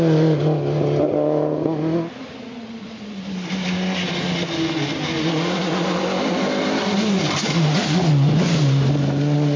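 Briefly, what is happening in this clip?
Rally car engines run hard at full throttle, their pitch rising and falling with gear changes and lifts through the corners.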